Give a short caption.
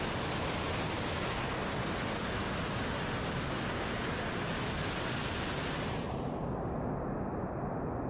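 Fast, high river rushing over rapids: a loud, steady roar of water.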